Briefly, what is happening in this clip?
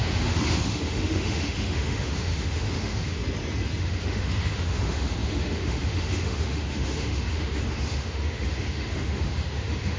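Florida East Coast freight train passing.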